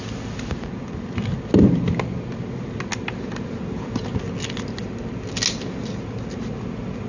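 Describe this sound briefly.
WG 731 M36 CO2 airsoft revolver being handled: a quick run of small metallic clicks as BB shells go into the cylinder and it is closed.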